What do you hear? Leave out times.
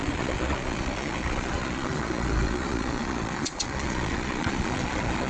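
Shallow mountain stream rushing and splashing over boulders in small cascades: a steady noise of running water.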